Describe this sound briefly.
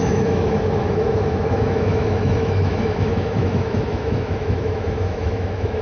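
Romanian class 40 (EA) electric locomotive pulling out with its coaches, with a steady hum throughout.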